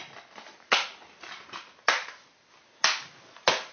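Plastic Blu-ray cases clacking as they are handled, snapped shut and set down on a stack. There are four sharp clacks, about a second apart, with softer plastic rattles between them.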